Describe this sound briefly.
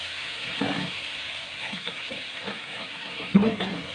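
Tomato, onion and garlic sizzling in hot oil in a nonstick frying pan, the sizzle slowly dying down, with a few short knocks.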